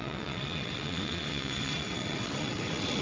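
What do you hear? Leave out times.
Jet airliner engines at takeoff: a steady rushing noise with a faint high whine that grows gradually louder.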